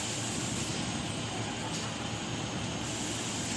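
SUDIAO-M1 CNC door processing center running: a steady mechanical hum and hiss from the machine and its dust extraction while the machining head works over a door panel.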